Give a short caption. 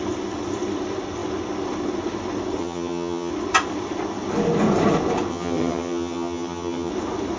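Bosch WFP3300 front-loading washing machine tumbling laundry in water.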